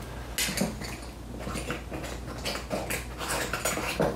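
Perforated metal lid of a glass salt shaker packed with resin diamond-painting drills being picked up and screwed on: a sharp click about half a second in, then faint scattered ticks and light scraping.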